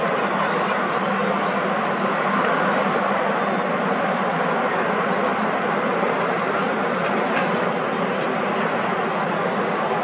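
Steady, even outdoor background noise: a low hum under a wide hiss, with no distinct events.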